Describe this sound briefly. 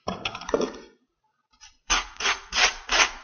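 Table knife scraping across crisp toasted bread while spreading mayonnaise dressing, in quick back-and-forth strokes that come in short runs.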